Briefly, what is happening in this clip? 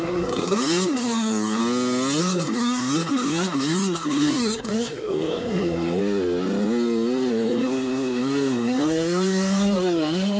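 Dirt bike engine revving up and down continuously as it is ridden hard through sand, the pitch climbing and dropping with each burst of throttle.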